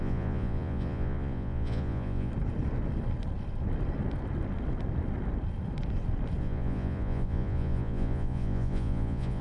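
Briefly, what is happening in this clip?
Steady wind rush on a bike-mounted camera's microphone as a road bike rolls along, mixed with the rumble of its tyres on rough asphalt.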